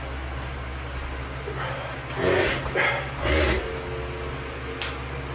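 Handling noises from someone switching on a room light: two soft noisy bumps about two and a half and three and a half seconds in and a faint click near the end, over a steady low hum.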